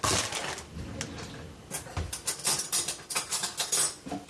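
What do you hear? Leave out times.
Kitchen handling noises: a run of clicks, knocks and clinks of dishes and utensils.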